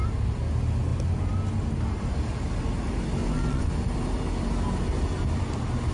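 Steady low rumble of a car driving along a road: engine and tyre noise, with a brief knock near the end.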